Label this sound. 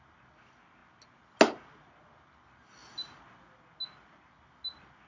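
chirp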